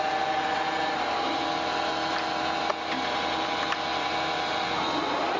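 Toolmex TUR 630M engine lathe running with its spindle turning at a medium-range speed: a steady headstock gear whine and hum. Two light clicks come about two and a half and three and a half seconds in.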